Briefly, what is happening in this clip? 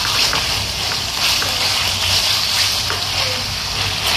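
Pork cutlets in a lemongrass and fish-sauce marinade sizzling steadily in hot oil in a steel pan, with scattered sharp clicks as chopsticks move the pieces.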